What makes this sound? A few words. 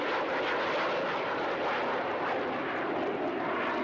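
jet aircraft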